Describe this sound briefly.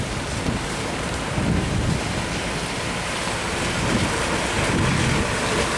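Heavy diesel trucks, one towing a trailer, driving past on a rain-soaked road.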